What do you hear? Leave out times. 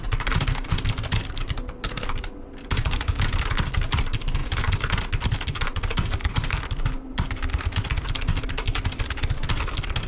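Fast, continuous typing on a Logitech G915 TKL low-profile mechanical keyboard with clicky (GL Clicky) switches: a dense stream of key clicks.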